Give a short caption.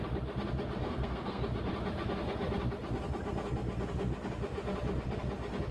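Narrow-gauge (2 ft) Crown Locomotive Works park train running along its track, heard from right behind the locomotive: a steady rumble with the clatter of wheels on rail.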